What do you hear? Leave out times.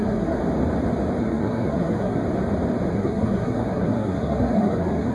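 Steady low rumble of an emergency vehicle's idling engine, heard from inside the cab.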